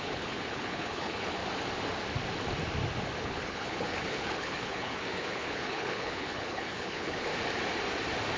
Soundscapes > Nature
Small waves on beach on a windy day
Tascam DR-60 LOM Uši Pro (pair)
beach, wave, waves, sea, shore, coast